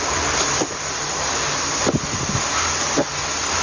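Steady rushing background noise with a few faint knocks about a second apart.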